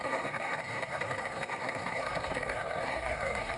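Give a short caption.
66/80cc Chinese two-stroke bicycle engine kit running steadily under way on a motorized bicycle.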